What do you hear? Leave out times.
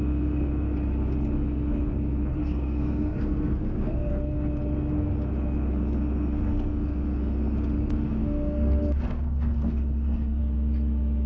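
JCB JS130 tracked excavator's diesel engine running steadily under working load, heard from inside the cab, with a steady hum.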